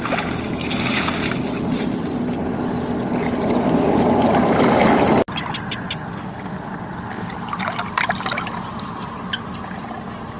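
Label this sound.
engine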